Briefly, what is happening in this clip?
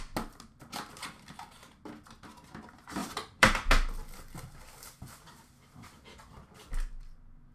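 Irregular clicks, taps and knocks of hands handling card packaging: a cardboard case box and a metal tin of hockey cards being moved, set down and opened.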